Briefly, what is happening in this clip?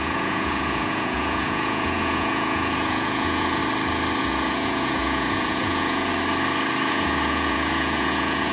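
Small petrol engine of a power sprayer running steadily as it drives the pump that feeds a spray gun.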